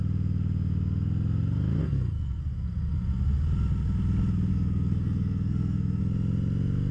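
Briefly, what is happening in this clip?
2013 Harley-Davidson V-Rod Muscle's liquid-cooled V-twin running under way.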